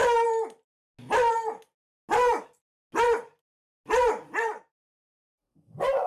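A beagle barking: seven loud, pitched barks at about one a second, the last one longer and rougher.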